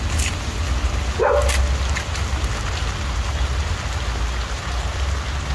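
Steady light rain falling, heard as an even hiss over a low steady rumble, with one brief voice-like sound about one and a half seconds in.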